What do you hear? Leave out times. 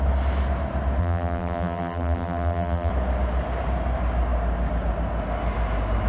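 EMD SD70M-2 diesel-electric locomotive's two-stroke V16 engine rumbling as it leads a freight train slowly up to and past the listener, growing steadily louder as it draws close.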